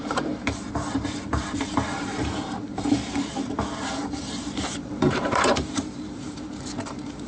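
White cardstock rubbing and sliding under hands on a cutting mat, with small paper clicks. About five and a half seconds in there is a louder sharp crackle as the card is folded over.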